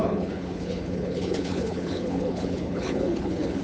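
Domestic pigeons cooing, low wavering coos over a steady low hum.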